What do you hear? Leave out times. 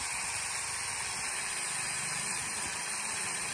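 Kuoki 36V cordless mini chainsaw running steadily, its chain cutting into a thin tree trunk: an even motor whir with the rasp of the chain in the wood.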